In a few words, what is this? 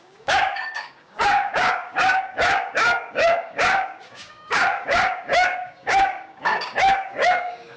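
dog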